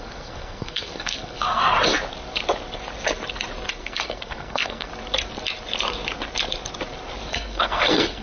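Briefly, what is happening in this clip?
Close-miked eating sounds of grilled eel in spicy sauce: sticky bites, chewing, and wet lip and mouth clicks, with a few longer, louder slurping bites.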